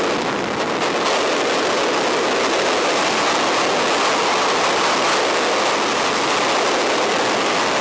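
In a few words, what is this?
wind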